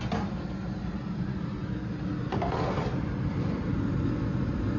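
Stainless steel baking tray being slid out on the oven rack: a sharp click just after the start, a clattering scrape of metal on the rack about two and a half seconds in, and another knock near the end, over a steady low hum.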